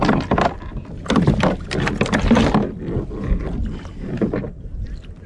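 Water splashing and sloshing against a fishing kayak in several irregular bursts, over a steady low rumble.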